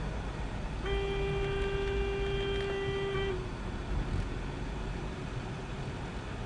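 A vehicle horn sounds one long, steady blast, about two and a half seconds long, starting about a second in. Underneath, the low rumble of the car's engine and road noise carries on, heard from inside the cabin.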